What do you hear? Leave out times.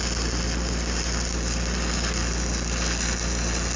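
Stick-welding (SMAW) arc sizzling steadily as a downhill filler pass is run on steel pipe, with a steady low hum underneath.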